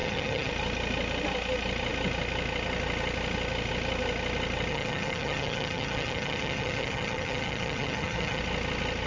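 Ford Everest's diesel engine idling steadily.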